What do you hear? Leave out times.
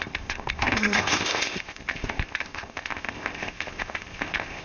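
Mountain bike rattling over a rough dirt trail, with many sharp clicks and knocks from the bike and camera mount.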